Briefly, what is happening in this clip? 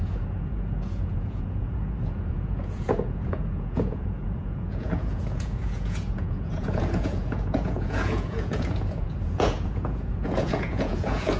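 Small bamboo-fibre plant pots and their trays being taken out of a cardboard box and set down on a glass tabletop: scattered light clacks and knocks, with rustling of cardboard and paper between them.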